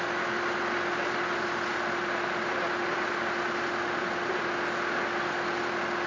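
Tractor engine running steadily at a constant speed, powering a Tajfun forestry winch, with a single unchanging hum over a wash of engine noise.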